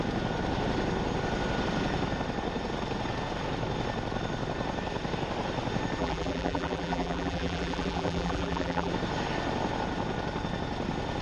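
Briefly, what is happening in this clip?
Boeing CH-47F Chinook running loud and steady: the high whine of its two Honeywell T55-GA-714A turboshaft engines over the rush of its tandem rotors.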